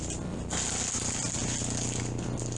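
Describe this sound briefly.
Clear plastic bag crinkling and rustling as hands rummage through the small plastic packets of diamond-painting drills inside it, with scattered small clicks.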